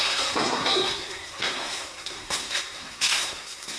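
A few separate clinks and knocks of hard objects being moved or stepped on, with a short high ringing in the first second.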